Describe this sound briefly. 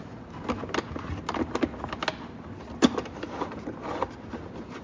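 Metal carburetor and plastic air intake box being handled and fitted together on a wooden workbench: irregular clicks, taps and knocks of parts against each other and the bench.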